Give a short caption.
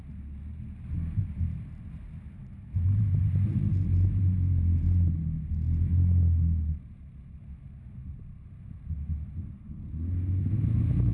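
Wind buffeting the microphone of a GoPro HD Hero2 carried aloft on a stunt kite: a loud low rumble that surges and drops as the kite swoops.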